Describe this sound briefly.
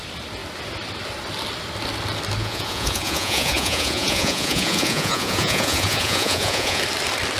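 OO gauge model train running along the track past the camera.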